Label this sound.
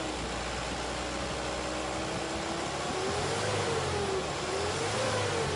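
diesel engine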